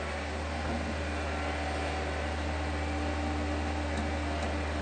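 Loader engine running at a steady idle: an even, low drone with a few faint light clicks about two-thirds of the way in.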